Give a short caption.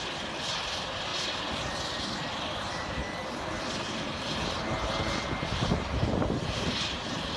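Turboprop engines of fire-fighting air tankers running on the ramp: a steady engine drone.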